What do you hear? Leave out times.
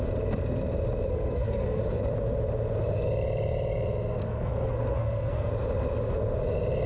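Cammed Camaro SS V8 running through an MBRP exhaust while driving, loud and steady, its pitch wavering only slightly rather than climbing through a full-throttle pull.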